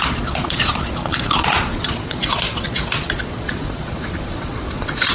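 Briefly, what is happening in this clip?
Boston terrier biting and chewing crunchy dried pollack strips, a run of crisp crunches in two bouts.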